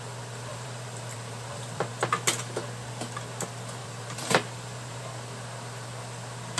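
Small clicks and knocks of a car ECU's circuit board and metal case being handled on a workbench: a quick cluster about one and a half seconds in, one sharper knock near the middle and a light one near the end. A steady low hum runs throughout.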